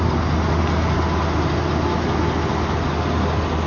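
Steady low engine hum of a motor vehicle under a constant wash of outdoor roadway noise.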